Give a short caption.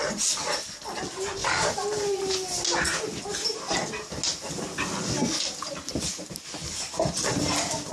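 Pets play-fighting on a bed: dog vocalising in short bursts amid scuffling and rustling of the bedding.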